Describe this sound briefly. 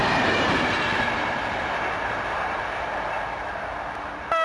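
Freight train on an electrified line, hauled by an SNCF electric locomotive.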